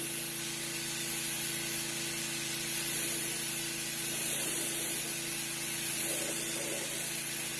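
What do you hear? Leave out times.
Pressure washer spraying under a car through an undercarriage cleaner wand, a steady hiss over the pump's steady running tone.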